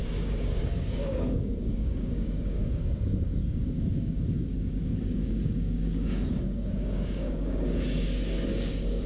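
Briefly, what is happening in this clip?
A machine running with a steady low hum and rumble.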